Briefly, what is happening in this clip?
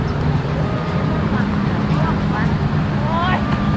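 Steady low drone of motorboat engines running offshore, with scattered distant voices of people on the beach.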